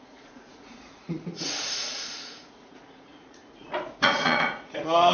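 A lifter's long, forceful breath, about a second long, as he braces over a loaded axle bar for a heavy deadlift. Then, near the end, loud voiced straining and shouting as the pull begins.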